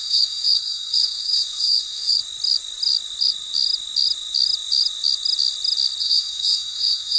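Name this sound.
cricket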